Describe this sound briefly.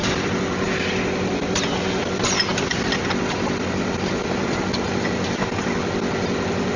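Automatic grinding-wheel molding machine running with a steady mechanical hum, broken a few times by sharp clacks as its pick-and-place head and molds move.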